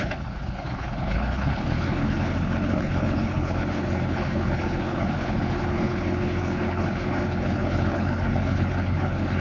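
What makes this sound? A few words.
dump truck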